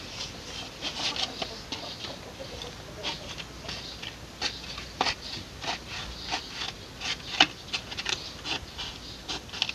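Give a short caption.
Scissors cutting through the plastic wall of a canister: a run of irregular small snips and crackles.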